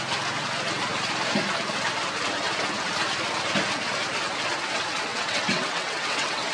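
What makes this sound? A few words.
outdoor ambience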